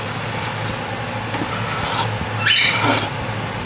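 Metal spatula scraping grout paste along the joint between a granite countertop and the wall: one short scrape about two-thirds of the way in, then a sharp tick near the end.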